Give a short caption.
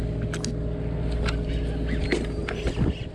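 Boat engine running with a steady low hum, over scattered sharp knocks and clicks.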